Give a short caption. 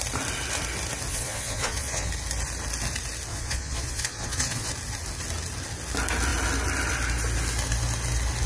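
Iberico pork rib-meat skewers sizzling on a wire grill over a hot charcoal fire, a steady hiss with scattered sharp pops and crackles.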